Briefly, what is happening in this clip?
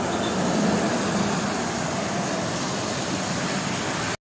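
Steady hiss of rain and traffic on wet city streets, picked up outdoors on a phone or body camera.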